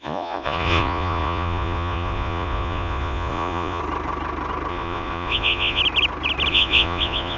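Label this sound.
engine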